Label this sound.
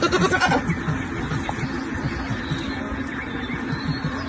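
goat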